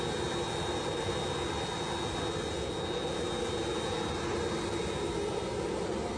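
Private jet's turbine engines running on the ground: a steady loud roar with a thin high whine that fades out near the end.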